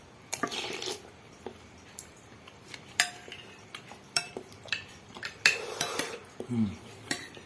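Metal cutlery clinking and scraping against a glass bowl of noodle soup as the noodles are stirred and scooped: about a dozen sharp, irregular clinks.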